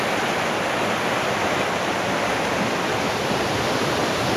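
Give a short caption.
Creek rushing over rocks in a steady wash of water noise.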